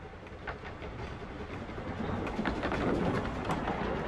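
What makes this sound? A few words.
steam train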